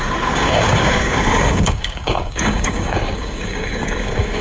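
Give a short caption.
Traxxas TRX4 RC crawler driving over rough trail ground: a steady, noisy rumble of tyres and drivetrain.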